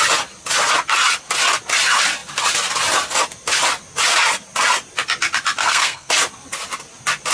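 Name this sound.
trowel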